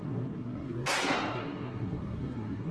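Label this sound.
pistol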